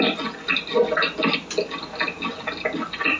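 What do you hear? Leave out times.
Wet chewing and sucking of raw octopus: a dense run of small sticky clicks and smacks.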